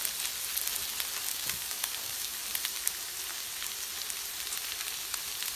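Sliced onion, bell peppers and carrot sizzling as they fry in hot oil in a large pan: a steady hiss with scattered small crackles.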